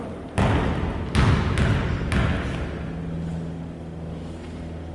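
A basketball bounced four times on a hardwood gym floor as the shooter dribbles before a free throw, then a louder bang near the end.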